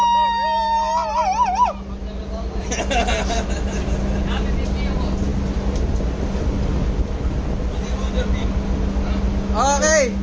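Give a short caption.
Steady low drone of a ship's engines running at sea.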